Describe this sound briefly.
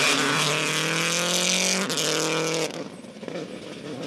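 Turbocharged World Rally Cars accelerating hard past the roadside, each engine note climbing and dropping back again and again as the driver shifts up through the gears. Several cars go by one after another, with abrupt changes between passes.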